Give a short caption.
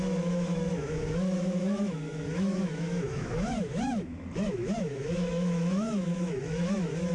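FPV racing quad's four Bold Clash 2306 2700kv brushless motors and propellers whining, the pitch swooping up and down with every throttle change as it flies and flips.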